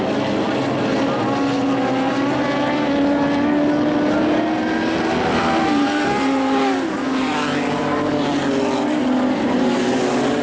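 Lightning sprint car engines racing on a dirt speedway, running hard, their pitch rising and falling as the cars lap and pass, with a shift in note about five seconds in.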